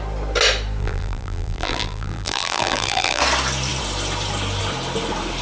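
Dishes and cutlery clinking at a kitchen sink, three sharp clinks with the loudest about half a second in, then running tap water from about two and a half seconds in.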